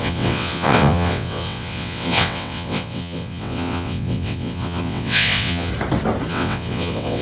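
Scattered metal clicks and clinks of a 12 mm offset ratcheting wrench being fitted onto a T60 Torx socket on the oil filter adapter bolt, with one sharp click about two seconds in.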